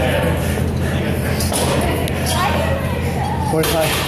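Gym room sound: background voices over a steady low hum, with a sharp knock a little under halfway through and another just before the end.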